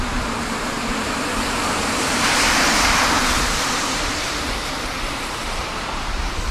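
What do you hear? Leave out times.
City street traffic: a car passes.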